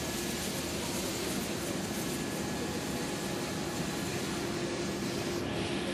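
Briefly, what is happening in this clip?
Heavy forging-shop machinery running with a steady rumble and hum.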